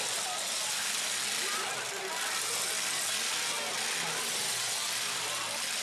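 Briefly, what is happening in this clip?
Several unmuffled demolition-derby car engines running and revving in a dirt arena.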